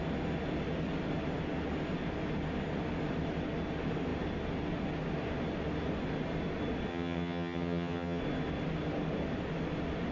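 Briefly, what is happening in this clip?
Steady running noise inside the motor car of a JR Central 373 series electric train under way: wheels on the rails and the drive, with a faint steady high tone over the rumble.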